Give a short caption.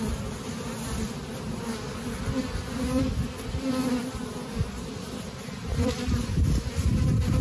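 Honeybees buzzing over an open hive: a steady low hum throughout.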